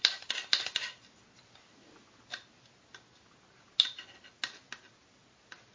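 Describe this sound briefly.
Steel scissor blade clicking and scraping against a plastic tool magnetizer as it is drawn again and again through the magnetizing slot.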